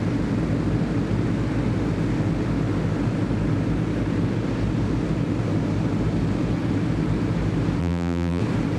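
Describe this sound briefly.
Avro Shackleton Mk3's Rolls-Royce Griffon V12 piston engines, three of the four running together on the ground with their contra-rotating propellers turning, a steady, even drone that holds at one speed.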